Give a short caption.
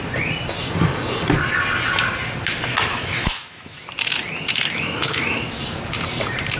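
Hand tools being handled in a plastic case: chrome sockets clinking, and a 1/2-inch socket ratchet being worked, giving runs of rapid pawl clicks.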